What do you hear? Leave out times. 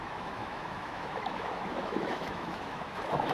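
Kayak paddles dipping and splashing in the river with each stroke over a steady rush of water and wind noise.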